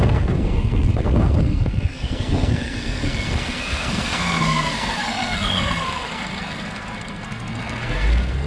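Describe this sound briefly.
CYC X1 Pro mid-drive motor on an electric bike whining under throttle.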